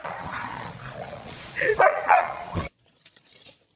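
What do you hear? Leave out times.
A dog barking.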